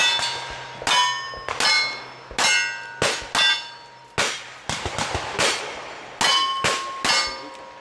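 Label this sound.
gunshot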